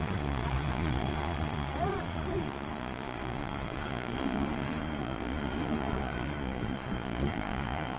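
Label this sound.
jet engine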